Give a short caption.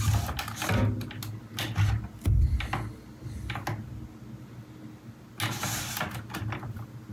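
Hand-handling noise: scattered clicks, taps and rubbing of fingers on a clear plastic coin capsule as it is turned.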